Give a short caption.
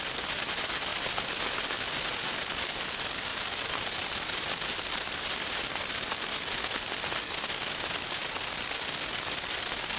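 Steady static hiss with a thin, constant high whine, the audio channel of an analog FPV video receiver carrying no real sound from the plane.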